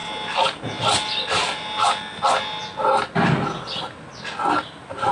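Flat paintbrush scraping thick paint across paper in short, quick strokes, about two a second.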